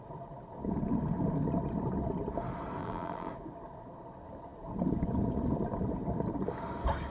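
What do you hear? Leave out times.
Scuba diver breathing through a regulator underwater.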